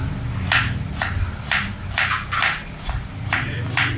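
Kitchen knife cutting vegetables on a chopping board, a short crisp stroke about twice a second.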